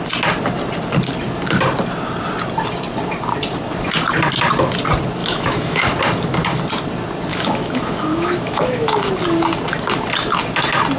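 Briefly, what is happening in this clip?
Close-miked eating of air-fried buffalo chicken wings: irregular sharp clicks and wet mouth sounds of biting and chewing, with meat being pulled off the bone.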